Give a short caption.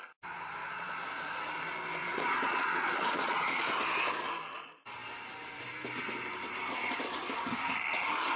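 NewBright 1:10 scale Grave Digger RC monster truck driving, its pitch rising and falling with the throttle.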